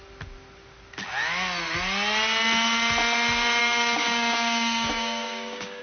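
A handheld corded power tool, worked against a wooden panel, starts up a little under one and a half seconds in. Its pitch dips briefly and then settles into a steady hum, which runs for about four and a half seconds and stops sharply.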